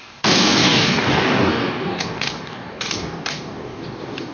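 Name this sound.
rifle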